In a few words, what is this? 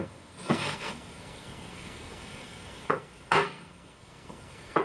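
broom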